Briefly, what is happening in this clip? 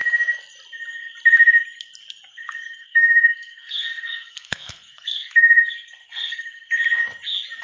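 Chorus of night-calling animals.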